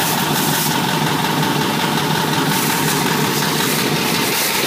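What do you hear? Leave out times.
1962 Volkswagen Beetle's air-cooled 1200 cc flat-four engine idling steadily.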